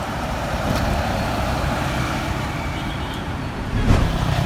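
Box truck driving by, its engine running with road noise; a short thump about four seconds in.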